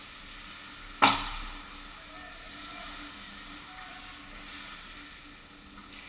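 A single sharp crack from the ice hockey play about a second in, with a short echoing tail, over the steady hum of an indoor ice rink.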